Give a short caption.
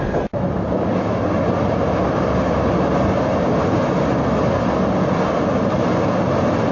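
Steady mechanical rumble with a haze of noise.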